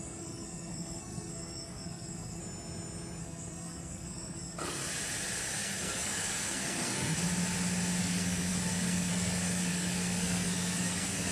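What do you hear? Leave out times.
C.R. Onsrud Panel Pro CNC router starting up: a lower machine hum with steady tones.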